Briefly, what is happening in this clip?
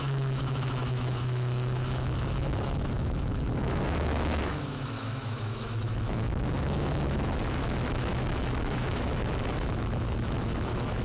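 Loud, steady engine drone of a low-flying aircraft in flight, holding one low pitch.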